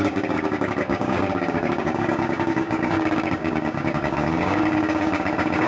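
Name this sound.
outboard engine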